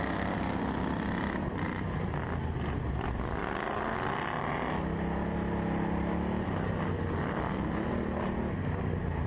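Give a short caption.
Engine of a racing ride-on lawn mower, heard from the driver's seat at race speed.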